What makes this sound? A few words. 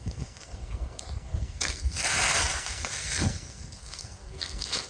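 rustling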